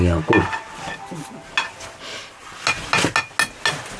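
Metal utensil clinking and knocking against a cooking pot: a handful of sharp separate clinks, coming closer together in the second half.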